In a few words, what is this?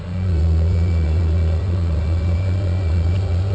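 backup alarm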